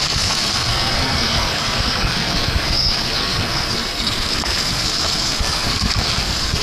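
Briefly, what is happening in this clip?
Steady rushing outdoor noise.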